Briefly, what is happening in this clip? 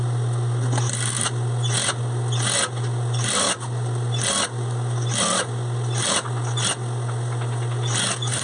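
Industrial Singer straight-stitch sewing machine hemming fabric.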